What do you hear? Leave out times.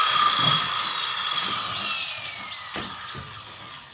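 Handheld circular saw coasting down after a cut through plywood.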